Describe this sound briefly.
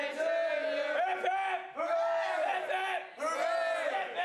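A crowd of voices singing together in long, held notes, loud and rough.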